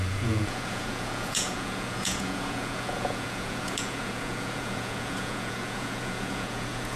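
Steady mechanical hum with three sharp clinks, about a second and a half, two and a quarter, and four seconds in. A deeper low hum cuts out within the first second.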